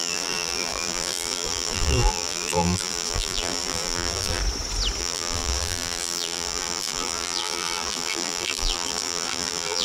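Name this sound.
insects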